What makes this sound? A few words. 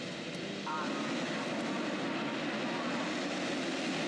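motorcycle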